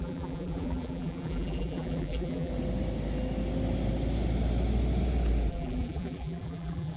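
A motor vehicle's engine rumbling, its pitch rising slowly and its level building to a peak about five and a half seconds in before falling away, as of a vehicle passing.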